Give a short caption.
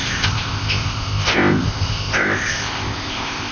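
Steady hum of an automated unloading cell, with several short hisses of compressed air from the robot's pneumatic suction-cup grippers and air valves as they grip and release.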